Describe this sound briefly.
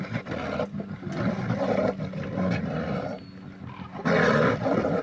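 Bear growling and roaring.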